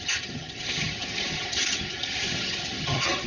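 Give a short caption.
Lions lapping water at a water hole: irregular, scattered wet clicks and splashy ticks, some louder than others, over a faint steady hum.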